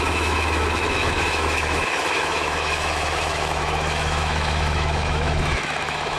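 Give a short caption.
UH-60 Black Hawk helicopter flying low past, its rotor and turbine engines making a loud, steady noise.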